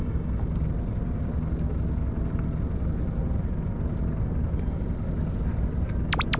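Fishing boat's engine running with a steady low rumble. About six seconds in come three quick, high squeaks.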